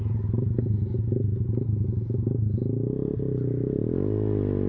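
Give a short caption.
Yamaha scooter's single-cylinder engine breathing through an aftermarket Pro Liner muffler while riding. The exhaust note falls as the throttle is eased off.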